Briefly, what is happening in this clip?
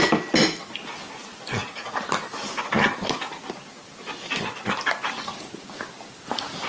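Two dogs tussling over a bone, panting and huffing in irregular bursts, with scattered sharp clicks.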